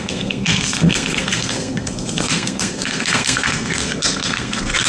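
Rapid, irregular light clicks and crinkles from plastic lure packaging being handled close to the microphone.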